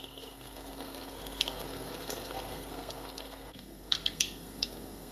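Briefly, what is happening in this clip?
A spoon stirring in a steel pot of cooked noodles, with a few sharp clinks against the pot.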